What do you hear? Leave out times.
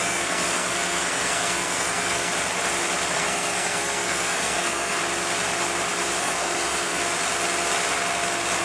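Engine of a remote-controlled tracked crawler running steadily as it moves a modular home section, with a constant high whine over a regular pulsing beat.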